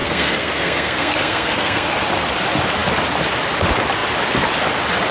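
Creek water running over rocks, a steady rushing, with a single sharp knock about three and a half seconds in.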